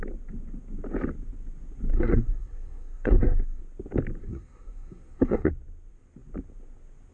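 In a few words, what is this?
waves on board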